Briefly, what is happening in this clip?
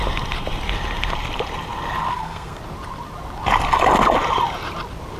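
Water sloshing and lapping against a bass boat's hull.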